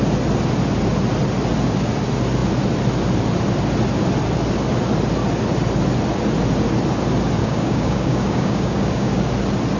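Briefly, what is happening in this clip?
Steady din of coffee-bean grading machinery: vibrating sieve graders shaking beans across mesh screens, with a low hum under the noise.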